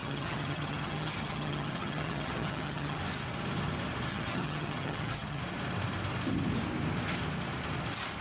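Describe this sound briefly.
A steady low machine rumble, like an engine running, with a mason's trowel throwing cement plaster onto a brick wall.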